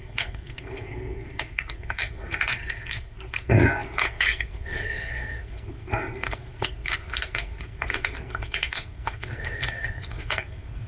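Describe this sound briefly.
Eating sounds close to the microphone: scattered light clicks and taps, irregular in spacing.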